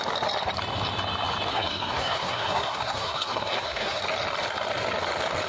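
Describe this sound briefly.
Plastic wheels of a hand-pushed toy car rolling along a rough concrete wall top, a steady rolling noise.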